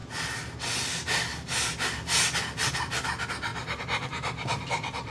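A man breathing hard in loud breaths about twice a second, quickening into rapid panting from about two and a half seconds in.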